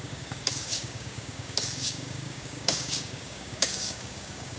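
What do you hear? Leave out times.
Irregular sharp knocks, about ten of them and some in quick pairs, over a low steady rumble.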